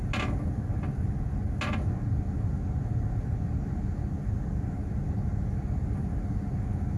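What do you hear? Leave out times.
Steady low rumble of a container ship under way.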